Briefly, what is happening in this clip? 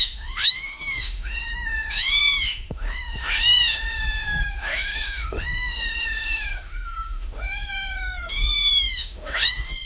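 Cat meows, repeated a dozen or so times: short calls that rise and fall in pitch.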